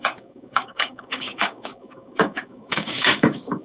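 Cable plugs and leads clicking and rattling as a power cable is handled and plugged in, with a louder clatter about three seconds in.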